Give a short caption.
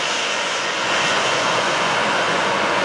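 Boeing 737-700's CFM56 turbofan jet engines running at taxi power as the airliner rolls past: a steady jet rumble and hiss with a faint whine.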